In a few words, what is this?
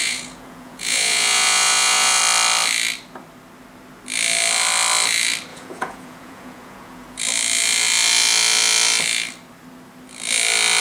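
pneumatic engraver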